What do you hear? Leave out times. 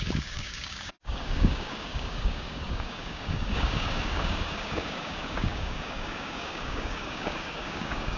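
Running water of a stream: a steady rush with small splashes and ticks, cut off for an instant at two edits.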